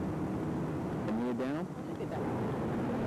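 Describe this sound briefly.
Loud, steady rumbling outdoor noise on a camcorder's microphone.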